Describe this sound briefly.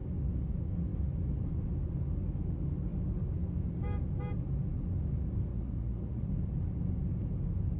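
Steady low road and engine rumble inside a moving vehicle's cabin, with a vehicle horn honking in a string of toots.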